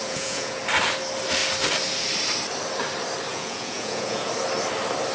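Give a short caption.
Broom and hand-brush bristles sweeping dry birch bark debris across the bark floor of a canoe hull in quick repeated strokes.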